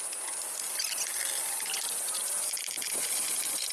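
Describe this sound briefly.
Light metallic clicks, clinks and rattles of battery cable connectors and terminal hardware being handled.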